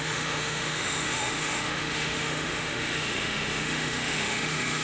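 Husqvarna Soff-Cut 150 early-entry saw running steadily, its small gas engine driving a diamond blade through green concrete as it cuts a contraction joint along the slab.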